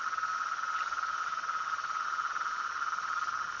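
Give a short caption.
Dense, steady chorus of many frogs calling at dusk.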